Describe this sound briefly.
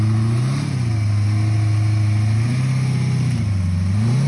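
545-cubic-inch big-block Ford V8 of a rock-crawler buggy under load on a steep dirt climb, its revs rising and falling in repeated blips.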